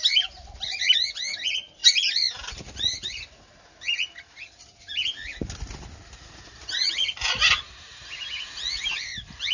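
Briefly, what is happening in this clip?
A flock of cockatiels chirping and calling, in short bursts of quick repeated chirps, with a few soft low thuds among them.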